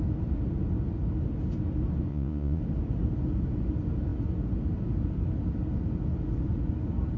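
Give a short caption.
Steady low rumble of an Airbus A321-231 cabin in flight on its approach, the airflow and IAE V2500 turbofan noise heard from inside.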